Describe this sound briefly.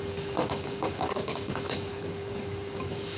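Hands handling slime and plastic packaging, making irregular sharp clicks and snips, some in quick clusters, over a steady hum.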